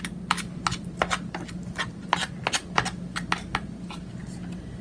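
Irregular light clicks and taps, three or four a second, of small items and packaging being handled on a table, over a steady low hum.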